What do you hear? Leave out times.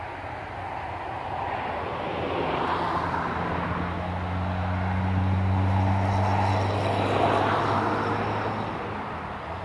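Distant engine noise swelling and fading several times.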